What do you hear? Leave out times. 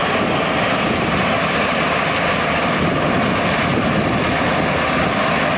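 Corn combine harvester running steadily at work, its diesel engine and threshing machinery making a loud continuous drone.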